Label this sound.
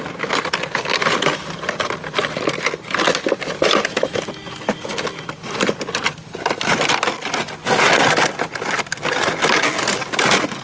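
plastic bottle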